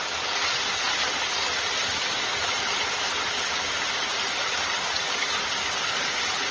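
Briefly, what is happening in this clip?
A stream running steadily over stones, a continuous rush of water.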